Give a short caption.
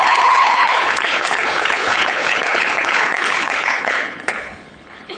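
Audience applauding.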